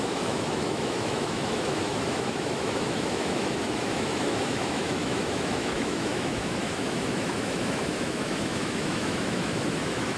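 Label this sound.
waterfall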